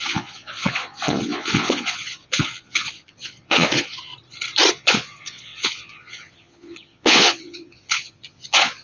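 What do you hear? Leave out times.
Irregular clicks, knocks and clinks of masonry work, stone pieces and tools handled and tapped during natural-stone cladding.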